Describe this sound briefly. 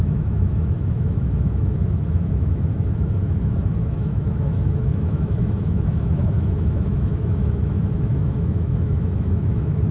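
Steady low rumble of a Boeing 787-8 airliner heard from inside the cabin: engine and airflow noise, with no change in level.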